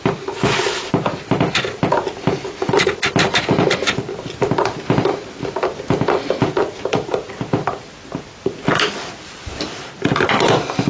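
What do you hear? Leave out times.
A hand screwdriver driving screws into the plastic base of a portable fan heater, with irregular clicks and scrapes of the tool and the plastic housing being handled.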